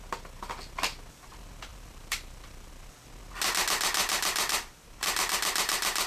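Airsoft G36 rifle firing full-auto: two bursts of rapid, evenly spaced shots, about a dozen a second. The first burst lasts about a second, and the second starts about five seconds in. A few single clicks come before the bursts.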